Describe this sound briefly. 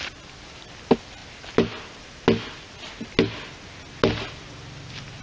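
A hatchet chopping into a log.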